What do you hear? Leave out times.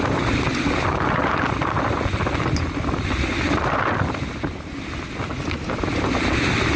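Force 8–9 gale wind buffeting the microphone in irregular gusts, over a continuous rush of rough sea.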